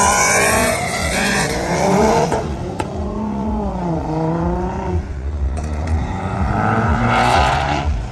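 Modified cars accelerating past one after another, their engine notes rising in pitch as each one revs up. A second car about three and a half seconds in swells and then falls in pitch as it goes by, and a third revs up near the end.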